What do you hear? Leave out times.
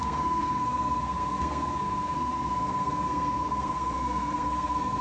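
Steady low background rumble with a constant high-pitched tone over it.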